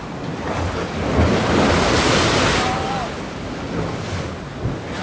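Mediterranean surf washing onto the shore: one wave swells to its loudest about one and a half seconds in and draws back, and the next starts building near the end, with some wind noise on the microphone.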